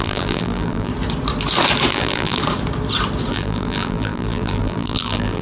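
Close-up eating sounds of a crisp snack topped with tuna salad being bitten and chewed: irregular crunches, strongest near the start and about one and a half seconds in, with softer chewing between.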